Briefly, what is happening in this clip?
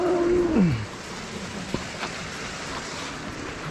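Gloved hands and shoes scraping and crunching on icy snow while climbing a steep slope, over a steady hiss, with a few sharp clicks.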